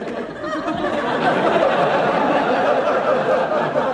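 Studio audience laughing, swelling about a second in and dying away near the end.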